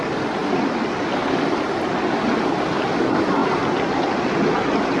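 Steady rushing of the Tone River's main-stream current flowing past.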